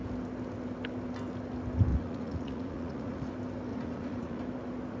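Beetroot samosas deep-frying in hot oil in a karahi: a steady sizzle and bubbling over a low hum, with two low knocks near the start and about two seconds in.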